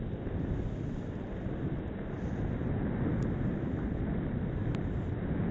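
Loud, steady rush of wind buffeting the microphone of a camera mounted on a hang glider in flight, with a short click about five seconds in.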